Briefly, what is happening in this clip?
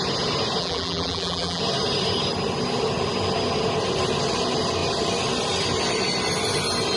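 Large circular wood saw running with a steady high whine while wooden boards are fed through it by hand.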